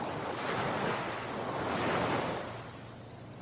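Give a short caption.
Sea surf breaking and washing up a sandy beach.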